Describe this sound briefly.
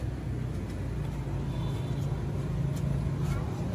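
A motor vehicle's engine rumbles low and steadily, slowly growing louder.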